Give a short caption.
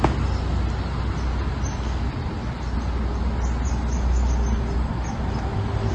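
Open-air background.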